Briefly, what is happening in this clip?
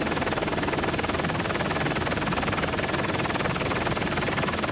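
Rally car engine revving hard.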